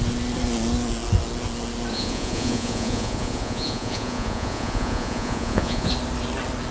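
A bee buzzing in flight: a steady low hum with overtones, wavering slightly in pitch. Three brief high chirps come at intervals.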